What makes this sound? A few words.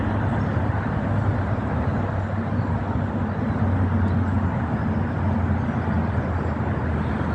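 rumble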